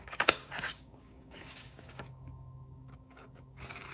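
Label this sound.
scissors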